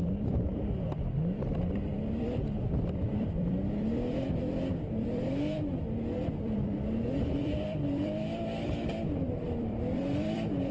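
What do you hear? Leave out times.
Nissan Skyline R32's turbocharged RB25DET straight-six, heard from inside the cabin, revving up and down over and over as the car drifts.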